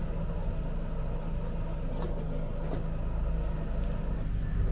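Gas wok burner running with a steady low roar under a wok of stir-fry sizzling, with a metal ladle clinking and scraping against the wok a few times.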